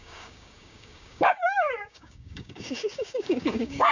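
A dog barks once, loudly, about one and a half seconds in, the call sliding down in pitch, then gives a quick run of short whines and yips near the end.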